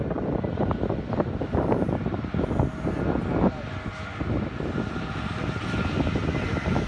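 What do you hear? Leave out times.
Highway traffic noise from a coach driving along a toll road.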